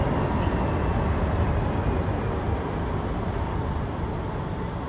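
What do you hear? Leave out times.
Interior of a Montreal Metro Azur rubber-tyred train slowing into a station: steady running rumble with a faint falling whine.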